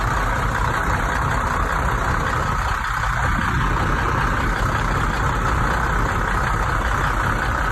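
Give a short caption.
Komatsu D31P bulldozer's diesel engine running steadily, an unbroken mechanical drone.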